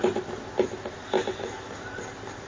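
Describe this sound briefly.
A dozen or so faint, irregular plastic clicks from a Toshiba washing machine's drain motor (drain actuator) as its blue output cam is turned by hand with a screwdriver, the reassembled gears ticking over. The gear train is now holding firm instead of slipping.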